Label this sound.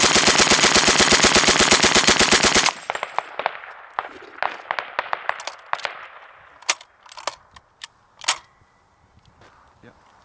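machine gun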